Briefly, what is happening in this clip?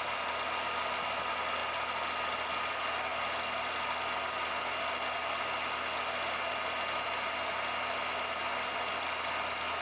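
Steady, unchanging mechanical hum and hiss, a constant running-machine noise with a few fixed hum tones and no changes or separate events. It is not the steam locomotive, since the film itself is silent.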